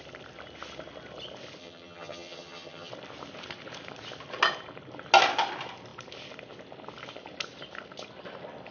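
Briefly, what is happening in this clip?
A pot of ooti, a Manipuri stew of greens, boiling hard, with a steady bubbling and popping.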